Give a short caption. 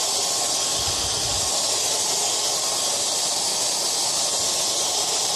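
Hair dryer blowing: a steady rush of air with a faint motor whine.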